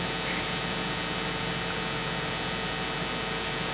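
Steady electrical hum and hiss from the hall's sound system, with a thin high steady tone running through it.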